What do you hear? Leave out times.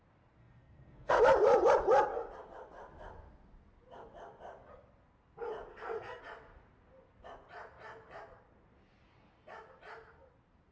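Dog barking in short runs of a few barks, again and again.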